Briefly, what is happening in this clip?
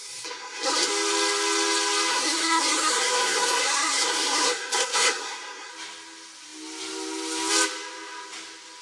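Steam locomotive whistle blown from the cab by its pull cord, several notes sounding together.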